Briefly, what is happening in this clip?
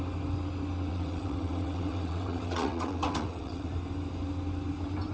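JCB 210 tracked excavator's diesel engine running steadily under load while it digs soil, with occasional sharp knocks from the bucket and arm as they dig.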